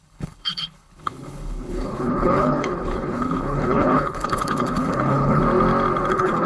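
Tuned Audi RS6 C7's twin-turbo 4.0-litre V8, heard from inside the cabin, launching hard from a standstill. After two short beeps, the engine comes in strongly about a second in and climbs through several quick upshifts, each a rising pitch that drops back, then pulls steadily in a higher gear.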